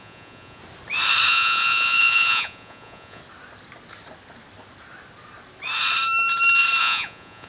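Eagle giving two long, high whistled calls about three seconds apart, each lasting about a second and a half at a steady pitch and dropping slightly at its end.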